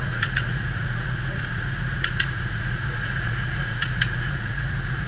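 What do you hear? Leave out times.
A steady low mechanical hum.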